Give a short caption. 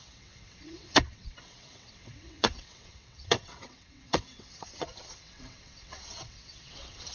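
Hoe blade chopping into dry, grassy soil, a dozen or so sharp strikes.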